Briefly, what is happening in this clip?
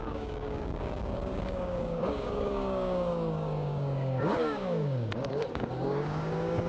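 Yamaha MT-09's three-cylinder engine under way.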